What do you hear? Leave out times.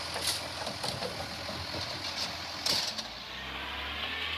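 Side-loading recycling garbage truck working a street of bins.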